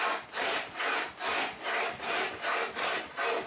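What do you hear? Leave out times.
Hand plane being pushed in quick, repeated strokes along a wooden board, planing it down to thickness.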